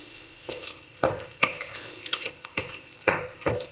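A wooden spoon stirs diced turkey meat frying in oil in a stainless steel pot, with a light crackling sizzle. The spoon knocks against the pot several times, the loudest knocks coming in two pairs.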